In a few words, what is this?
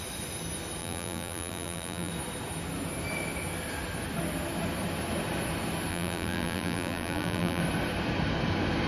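freight train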